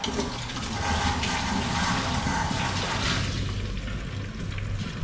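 Food sizzling in a covered frying pan of onions and tomatoes in oil: a hissing rush that swells about a second in and eases off after about three seconds, with a single knock near the end.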